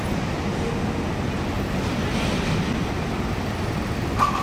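Steady rumble of heavy road traffic, with a small motorcycle riding up close near the end. A brief higher-pitched tone sounds just before the end.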